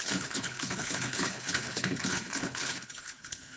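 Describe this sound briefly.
Battery-powered Chubby Puppies toy running.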